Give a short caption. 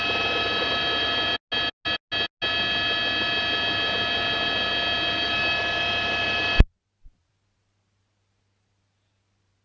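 News helicopter noise over the open live feed: a steady rush with several high, steady whining tones.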